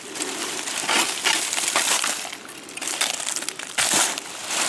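Dry leaves and forest-floor debris rustling and crunching in irregular bursts as a hand digs through them and lifts out a rusted round metal ring. Two sharp knocks come close together a little over two-thirds of the way in.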